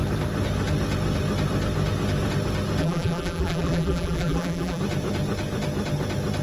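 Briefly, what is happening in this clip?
Hotpoint Ultima Extra WMA64 front-loading washing machine running mid-wash on its newly fitted motor: a steady motor hum with a faint, rapid regular ticking over it.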